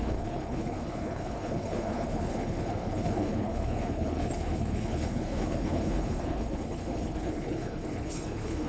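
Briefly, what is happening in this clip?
Steady low rumble of engine and road noise heard from inside a moving London double-decker bus.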